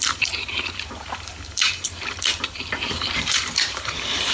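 Close-up eating sounds of a person taking in and chewing a mouthful of spicy instant noodles, with scattered wet smacks and clicks of the mouth.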